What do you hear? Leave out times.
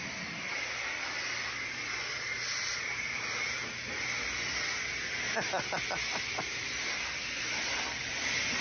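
Steady hiss of a self-service car wash's high-pressure spray wand.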